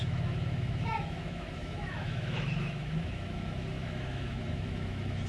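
A steady low hum with several pitches stacked together, running throughout; a few faint high gliding sounds come through about one and a half to two and a half seconds in.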